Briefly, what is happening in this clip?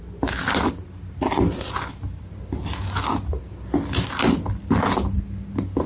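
Metal spoon stirring and scraping through thick chocolate cake batter in a plastic bowl as flour is mixed in.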